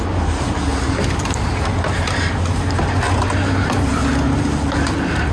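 Footsteps and knocks on wooden stairs, a scatter of short clicks and creaks, over a steady low rumble.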